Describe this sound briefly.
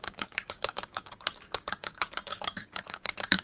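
Raw eggs being beaten with a utensil in a glass measuring jug.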